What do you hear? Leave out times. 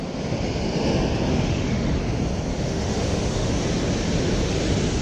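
Ocean surf breaking and washing over rocks below a sea cliff.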